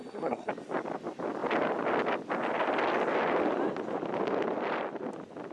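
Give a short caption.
Water splashing and lapping against rocks at the water's edge.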